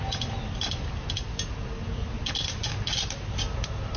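Sparking crackle from a homemade 24 V battery welder as its electrode is touched to thin steel: irregular sharp crackles, singly and in short clusters. The new electrode core is burning on its first use.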